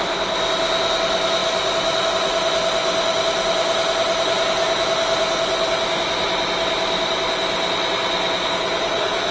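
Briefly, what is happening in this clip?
Electric-motor-driven plastic reprocessing machinery, a drum-type plastic mixer and a granule-making (dana) machine, running steadily with a constant hum and whine that holds the same speed throughout.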